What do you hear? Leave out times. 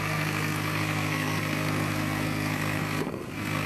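Ford 555C backhoe's Ford industrial diesel engine running as the machine pushes snow with its front bucket.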